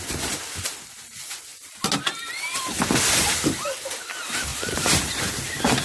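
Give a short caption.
Freshly slaughtered Damascus (Shami) billy goat in its death throes: dry straw rustling and crunching in irregular bursts as it kicks, with wet, wavering breath sounds from its cut throat.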